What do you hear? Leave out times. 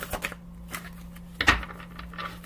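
A deck of handwritten message cards being shuffled by hand, a rapid run of papery clicks and flicks.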